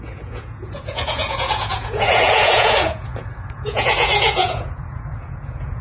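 Newborn spotted piglets squealing: three cries about a second each, the middle one the loudest.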